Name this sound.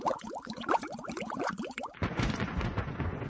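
noise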